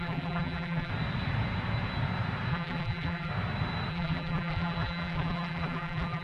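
Lufthansa Airbus A320neo's Pratt & Whitney geared turbofan engines running at low taxi thrust as the jet turns onto the runway: a steady high whine over a low rumble.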